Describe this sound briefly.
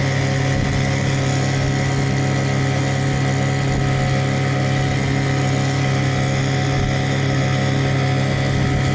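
Small outboard motor running at a steady, even speed, driving a boat under way.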